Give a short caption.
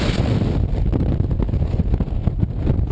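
Freefall wind rushing over a skydiver's helmet camera microphone: a loud, steady roar of air.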